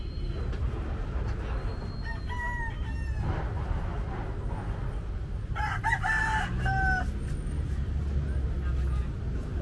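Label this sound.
rooster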